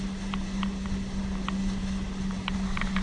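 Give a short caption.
Jet ski (personal watercraft) running at speed, its engine a steady low hum, with scattered sharp ticks over it, like spray or water drops striking near the camera.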